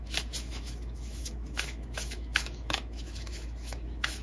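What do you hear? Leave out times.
A deck of tarot cards shuffled by hand.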